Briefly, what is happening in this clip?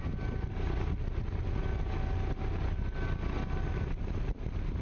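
Boat engine running steadily under way, a constant low rumble, with indistinct voices of people on board now and then.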